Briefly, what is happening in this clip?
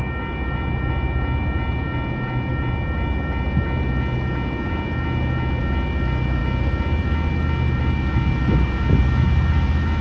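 Diesel locomotives 2054 and 2051 working at full throttle up a grade, a low engine drone growing louder as the train approaches.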